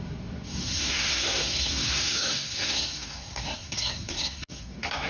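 Food hitting hot oil in a cooking pan: a loud sizzle swells up about half a second in and then eases as it is stirred, with a few sharp clicks of the utensil near the end.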